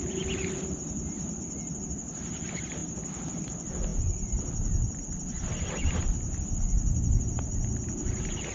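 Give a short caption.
Insects trilling steadily at a high pitch.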